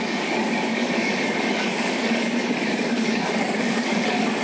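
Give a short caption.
Coaches of an Indian Railways express train rolling past close by, a steady rushing roar of wheels on rail.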